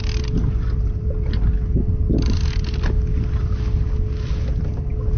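Wind rumbling on the microphone over water around a kayak, with a faint steady hum. Two short hissing rushes and a few light clicks break through, one rush at the start and one about two and a half seconds in.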